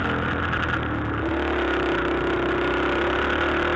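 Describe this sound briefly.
Dirt bike engine running hard on a motocross track, heard loud from a helmet camera, its pitch rising and falling as the rider opens and closes the throttle through the corners.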